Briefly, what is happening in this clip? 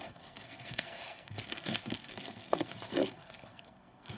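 A cardboard box being unpacked: packing tape slit with a knife, and cardboard flaps and plastic wrapping crinkling and rustling in irregular bursts as the parts are pulled out.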